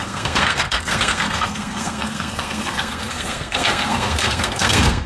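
Sliding metal gate being rolled along its track: a continuous rattling roll with a few clanks about half a second in, and several more near the end, the loudest clank just before it stops.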